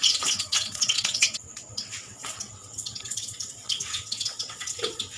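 Cumin seeds crackling and sizzling in hot oil in a kadhai, a dense irregular spatter of small pops.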